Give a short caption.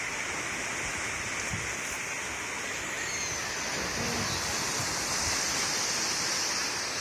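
Small ocean waves washing onto the shore, a steady rushing noise.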